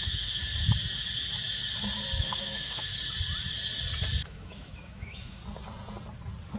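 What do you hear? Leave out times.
Steady high-pitched drone of forest insects, with low wind rumble buffeting the microphone.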